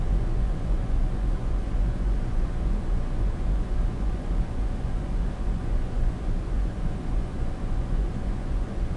Soundscapes > Indoors
Subject : Indoor ambience of a Barn at night in Gergueil. You can hear the neighbour AC unit. Date YMD : 2025 04 22 near 01:00 Location : Indoor Gergueil France. Hardware : Tascam FR-AV2, Rode NT5 Xy Weather : Processing : Trimmed and Normalized in Audacity.